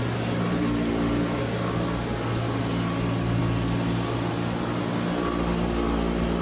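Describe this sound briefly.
Vintage Eureka Rotomatic Powerteam canister vacuum running with its power nozzle being pushed over carpet: a steady motor hum with a thin high whine.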